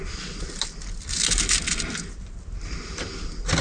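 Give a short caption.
Chicharrones (fried pork rinds) being crunched up by hand, crackling and crumbling in several short bursts.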